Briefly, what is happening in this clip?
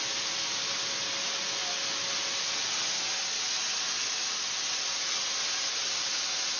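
Combined grain cleaning machine running: a steady, loud rush of air from its blower and ducting, with a steady mid-pitched whine over it.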